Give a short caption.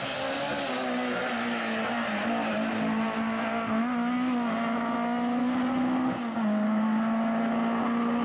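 Hill-climb race cars accelerating hard uphill one after another, engines revving up through the gears with a drop in pitch at each shift, and tyres squealing through the bends.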